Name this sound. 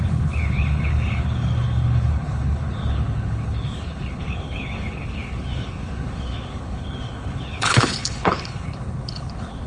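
slingshot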